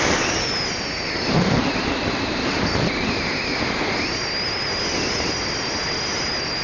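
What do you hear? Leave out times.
Air rushing past an RC electric glider as it glides with its motor off, with faint whistles rising and falling.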